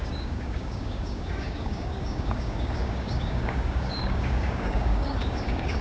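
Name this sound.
bird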